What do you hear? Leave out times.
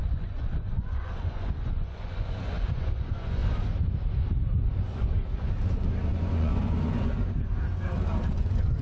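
Wind buffeting the microphone in a steady low rumble, over a vehicle engine running and people talking in the background.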